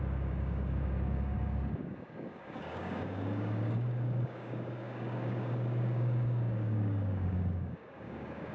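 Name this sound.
tractor engine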